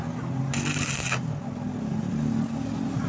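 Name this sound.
arc welder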